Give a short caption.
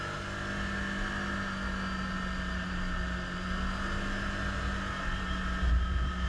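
Can-Am Commander side-by-side's engine running as it drives along, heard from the driver's seat.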